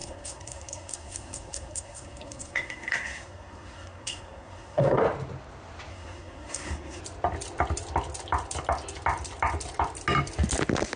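Wooden spoon knocking and scraping against a bowl as thick quinoa cereal is stirred: scattered light taps, one louder clunk about five seconds in, then a quick run of taps that stops just before the end.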